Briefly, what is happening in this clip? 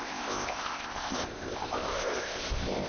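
Storm waves washing in on a reservoir, with wind gusting against the microphone as uneven low rumbles.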